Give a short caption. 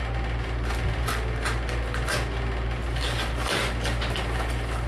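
A paper mailer envelope being cut and torn open with a box cutter.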